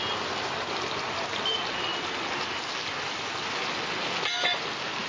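Masala-coated fish deep-frying in a wide, shallow pan of hot oil: a steady, dense sizzle and crackle as fresh pieces are lowered into the oil.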